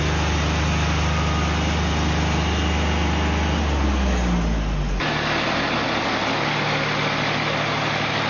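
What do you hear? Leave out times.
Wood-Mizer LT40 sawmill's diesel engine running steadily under load as its band blade saws through a log.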